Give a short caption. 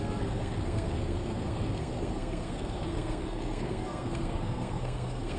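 Steady road noise inside a car driving fast on a rain-soaked highway: tyres hissing through water, with engine and rain noise underneath.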